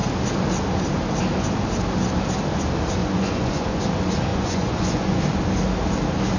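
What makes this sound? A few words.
paintbrush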